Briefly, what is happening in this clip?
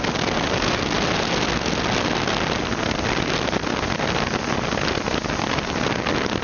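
Multirotor drone's motors and propellers humming steadily right by its on-board camera microphone, mixed with wind noise.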